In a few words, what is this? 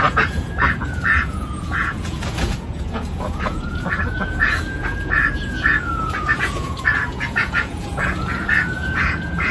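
duck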